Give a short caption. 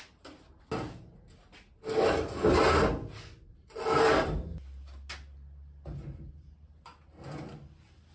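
A heavy old table saw on its steel cabinet base being dragged and walked across a concrete floor: rough scraping and rubbing in several bursts.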